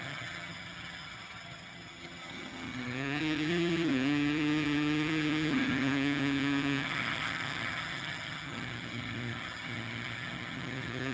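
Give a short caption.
Motorcycle engine accelerating hard through the gears.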